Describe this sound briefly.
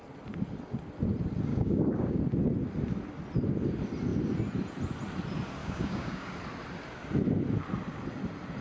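Wind buffeting the microphone of a camera on a moving bicycle.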